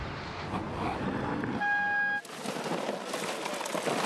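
Street traffic: a vehicle's low rumble, then a single short, steady horn toot about two seconds in, followed by a fainter hissing noise.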